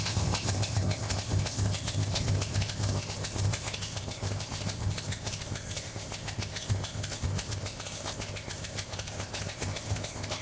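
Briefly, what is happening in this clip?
Harley-Davidson Shovelhead V-twin engine idling steadily, with a fast, even beat of firing pulses.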